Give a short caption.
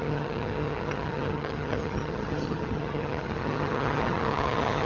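Fire apparatus engines idling and pulling out: a 2008 KME 100-foot ladder tower and a 2006 Ford Expedition battalion car, a steady low rumble with a constant hum.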